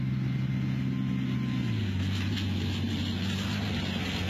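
An engine running steadily with a low hum; its pitch drops a step about one and a half seconds in and then holds.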